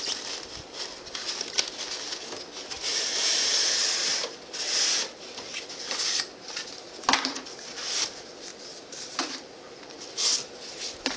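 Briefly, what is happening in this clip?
Cardboard box and its packing being handled: rustling and scraping as things are pulled out, with several stretches of scratchy hiss and many sharp clicks and knocks.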